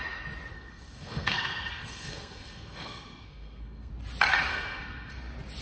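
A sansetsukon (three-section wooden staff joined by metal chain links) being swung and caught: three sharp clacks, right at the start, about one and a half seconds in, and about four and a half seconds in. Each clack leaves a short metallic ringing that fades over about a second.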